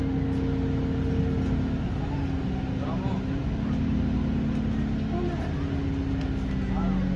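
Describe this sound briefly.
Dennis E40D-chassised Alexander Enviro 400 double-decker bus heard from inside the passenger saloon: its diesel engine runs under way.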